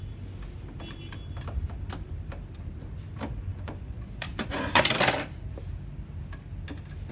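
Screwdriver and small metal screws clicking and clattering against a laser printer's casing as it is taken apart, with a short burst of metallic rattling about four and a half seconds in.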